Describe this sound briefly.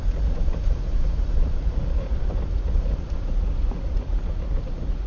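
Jeep Grand Cherokee CRD's V6 turbodiesel running steadily at low speed, with a deep rumble from the engine and tyres on a dirt trail.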